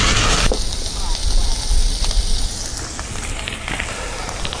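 Pork pieces sizzling as they fry in a pan, with scattered faint crackles. A loud rushing noise fills the first moment, then cuts off sharply.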